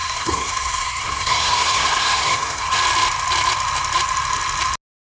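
Steady mechanical whirring and hiss with a thin high tone over it, which cuts off suddenly about five seconds in.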